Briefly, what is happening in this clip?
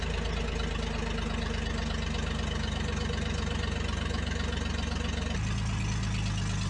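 1970s John Deere 310 backhoe's diesel engine running steadily while its hydraulics work the backhoe boom and bucket.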